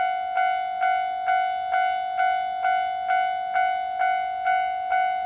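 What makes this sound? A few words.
crossing bell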